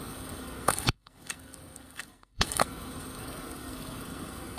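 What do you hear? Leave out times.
A car's engine runs as the car rolls slowly over a series of small objects, with about seven sharp cracks and pops as they are crushed under a tyre. The sound cuts off abruptly several times.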